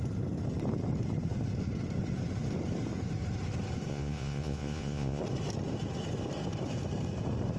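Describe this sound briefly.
Motorcycle running while being ridden over a rough dirt and gravel road: a steady, loud engine and road rumble.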